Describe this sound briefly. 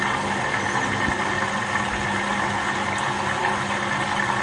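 Bosch front-loading washing machine running its service test program after an F21 motor fault code was cleared: a steady mechanical hum with a fainter higher whine.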